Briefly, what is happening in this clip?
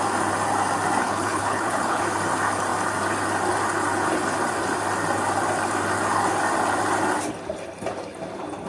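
Bosch front-loading washing machine running mid-cycle: a steady motor hum with rushing water noise that starts suddenly.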